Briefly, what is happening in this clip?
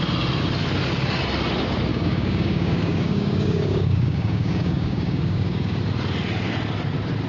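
Road traffic going by: motorcycles and other motor vehicles running past in a steady wash of engine noise that swells as individual vehicles pass.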